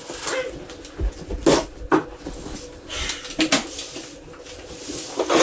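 Handling noises: scattered clicks and knocks on a plastic folding table, the sharpest about one and a half seconds in, and a rustle near the end, as Lego pieces and papers are moved around.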